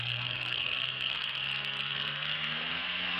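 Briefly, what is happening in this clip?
A modified V12 World War 2 aircraft engine in a pulling tractor runs at low revs.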